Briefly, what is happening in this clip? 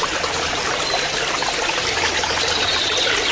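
Steady trickling of running water, with a few short high chirps now and then.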